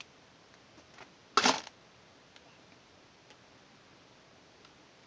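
Handling noise from hands working a wire lead onto the switch in an opened plastic drill housing: a short clattering rustle about one and a half seconds in and a few faint clicks.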